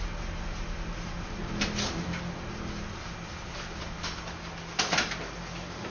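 A wooden front door being unlatched and opened: sharp clicks of the latch and handle about one and a half seconds in, then a couple of knocks just after five seconds, over a steady low rumble.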